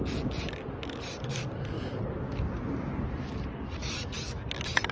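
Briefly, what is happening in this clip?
Rust-Oleum aerosol spray paint can hissing in several short bursts with brief pauses between them, as paint is sprayed onto plastic and metal parts.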